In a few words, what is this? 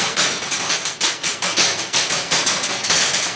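impacts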